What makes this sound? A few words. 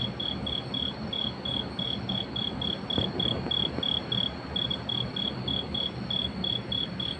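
insect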